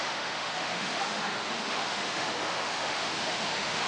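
Steady rain falling, a dense, even hiss.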